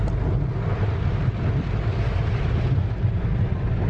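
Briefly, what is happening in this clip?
Heavy rain on a moving car, heard from inside the cabin as a loud, steady rush of water, with the rumble of tyres on the wet road beneath it.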